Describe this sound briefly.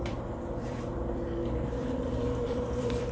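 Reef aquarium water running: a steady trickle and splash of water circulating through a JBJ Flatpanel 65-gallon all-in-one tank, over a steady low hum.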